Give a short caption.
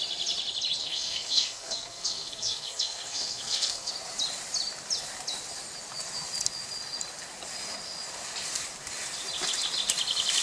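Birds chirping and trilling, many short high calls overlapping without a break, with a few quick rattling trills.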